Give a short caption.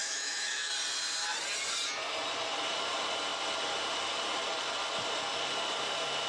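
Mac Allister table saw ripping lengthwise through a bark-covered log: the motor whines steadily under heavy load while the blade chews through the wood.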